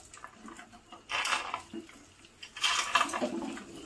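Cut okra pieces tipped into a pan with a little warm oil, clattering in with clicks against the pan in two short bursts, about one and a half seconds in and again near three seconds.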